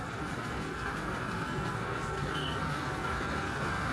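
Hero Glamour BS6 motorcycle cruising at a steady speed: its single-cylinder engine under a steady rush of wind and road noise.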